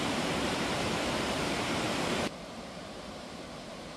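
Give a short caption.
Mountain stream water rushing over rock cascades and churning into a pool as a steady, even rush of whitewater.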